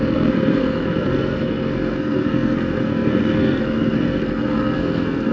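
BMW S1000RR's inline-four engine idling steadily at a standstill, with a constant hum and the noise of other traffic around it.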